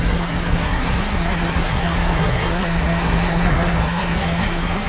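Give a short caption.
Heavy truck's diesel engine idling steadily, a constant low hum with no change in speed.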